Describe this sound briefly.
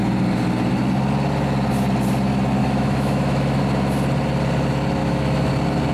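Diesel drag-racing semi-truck engines held at a steady high idle on the starting line.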